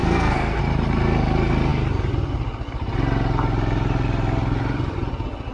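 Motorcycle engine running under load, climbing a very steep hill road. Its note dips briefly about two and a half seconds in, then steadies again.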